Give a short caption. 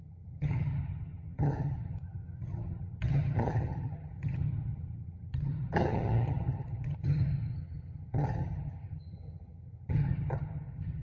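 Basketball bouncing on a hardwood gym floor and striking the rim and backboard during free-throw shooting.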